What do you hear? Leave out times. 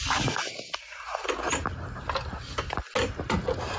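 Scattered scrapes and sharp clicks of a metal floor jack being slid and positioned under a car's frame on a garage floor.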